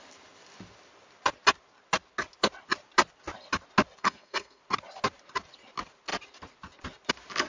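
A carpenter's axe chopping short pieces off a hemp rope laid on a wooden board: a quick run of sharp knocks, about four a second, as the blade cuts through the rope and strikes the board. The knocks start about one and a half seconds in.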